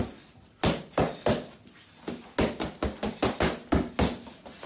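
Boxing gloves smacking into focus mitts in quick combinations: a rapid run of sharp slaps, many in fast pairs, with short pauses between flurries.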